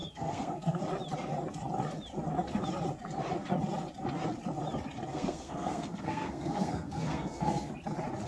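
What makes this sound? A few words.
animal call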